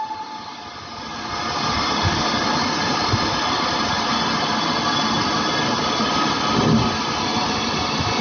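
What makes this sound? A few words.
steam locomotive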